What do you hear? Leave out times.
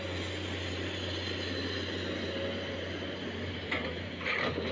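Heavy diesel tipper truck engine running steadily.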